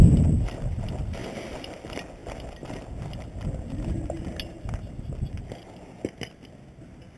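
Running footsteps with gear jostling, heaviest at the start and fading as the runner slows, followed by scuffing and a few small sharp clicks.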